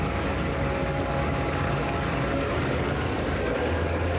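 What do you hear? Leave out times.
Cab sound of the X-class diesel-electric locomotive X31 running along the track.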